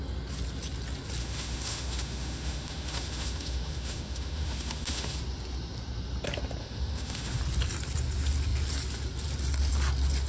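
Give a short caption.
Pepper plant leaves rustling as a hand moves through them, picking the peppers, with about four sharp clicks and a steady low rumble on the microphone.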